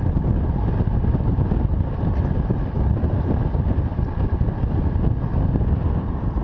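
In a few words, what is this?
wind noise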